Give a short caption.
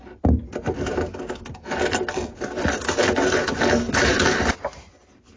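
Metal faucet mounting hardware clicking, scraping and rattling as a ring and nut are spun by hand up the faucet's threaded metal shank under the sink.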